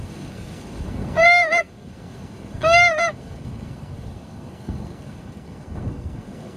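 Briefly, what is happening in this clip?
Hand-held wooden goose call blown in short honks to lure incoming geese.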